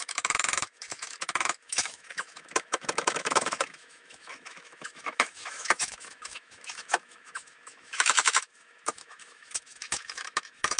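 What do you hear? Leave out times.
Hand tools clinking, scraping and knocking against a metal power feeder while its mounting base is worked loose. The sounds come in irregular clusters of sharp metallic clicks and longer scrapes.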